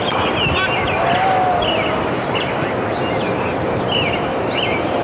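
Steady outdoor background noise with many short high chirps from small birds and faint distant voices. One sharp crack stands out near the end.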